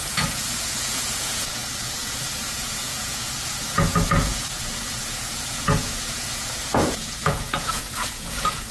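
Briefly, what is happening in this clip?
Cauliflower rice and crumbled tofu sizzling in a nonstick frying pan while being stirred with a wooden spoon, which knocks against the pan now and then.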